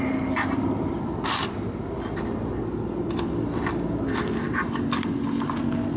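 Light, scattered clicks and scratches on the thin metal of a Victor Tin Cat live mouse trap as fingers poke at it and a mouse scrambles across its floor, about seven sharp ticks in all. A faint steady low hum runs underneath.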